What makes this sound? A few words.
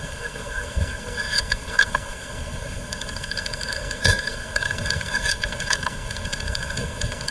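cracks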